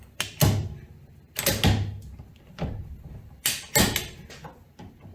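Bluefin manual copper press tool being handled over a copper press fitting: a series of sharp metallic clicks and clanks, some in quick pairs, as the steel jaws are opened and set over the fitting.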